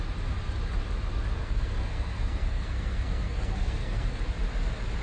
Löhrrondell, square, Koblenz, Deutschland - Löhrrondell 4
Binaural recording of the square. Fourth of several recordings to describe the square acoustically. Voices, rain, cars, honking, people shouting goodby (bis Montag), the recording is made on a friday.
Koblenz, Germany